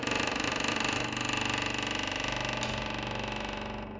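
A loud, rapid mechanical rattling buzz over a steady hum. It starts abruptly and eases off slightly near the end.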